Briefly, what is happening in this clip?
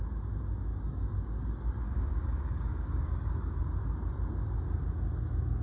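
Low, steady rumble of a distant diesel freight locomotive running as it slowly approaches.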